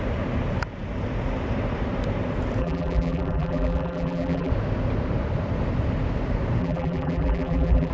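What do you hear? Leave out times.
Steady street-traffic noise with a constant engine hum from vehicles.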